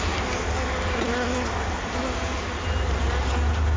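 Honey bees buzzing over an open hive, with one bee's buzz passing close about a second in. A low rumble underneath grows louder near the end.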